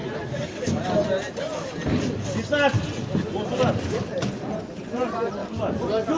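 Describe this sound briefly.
Indistinct talk of several people, voices overlapping in low chatter with no words standing out.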